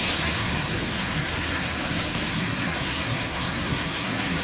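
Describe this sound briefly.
Ready-mix concrete truck's diesel engine running steadily during the pour.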